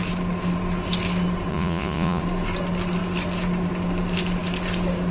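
Crisp fried papad pieces crackling and crunching irregularly as a hand tosses them with chopped vegetables and fried peanuts in a steel bowl, over a steady low hum.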